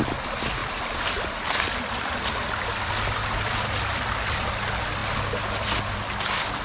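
Small woodland stream running and babbling over shallow riffles, with footsteps rustling through dry fallen leaves at irregular intervals.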